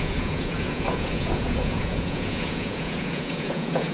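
Pieces of snowshoe hare meat searing in hot olive oil in a pot, sizzling steadily, with a couple of light taps from a wooden spoon stirring them.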